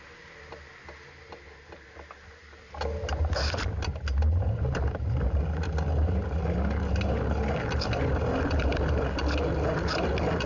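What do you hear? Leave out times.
Mountain bike being ridden over paving, heard through a camera strapped to its frame: tyre rumble with the frame and chain rattling and clicking.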